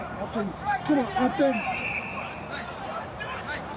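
Men's voices shouting and calling out during a rugby match, loudest in the first two seconds, with a short, steady high tone about two seconds in.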